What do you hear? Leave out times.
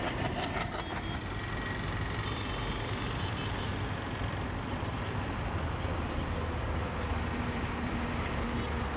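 WDM-3A diesel locomotive sounds two long horn blasts.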